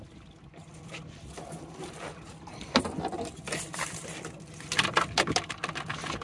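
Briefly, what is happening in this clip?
Wire-mesh crab trap clattering and knocking as it is lifted, tipped and shaken over a fiberglass boat deck.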